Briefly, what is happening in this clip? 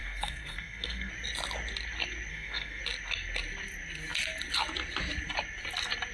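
Close-miked mouth sounds of a person chewing rice and wood larvae eaten by hand: many wet clicks and smacks with occasional crunches, over a faint steady hiss.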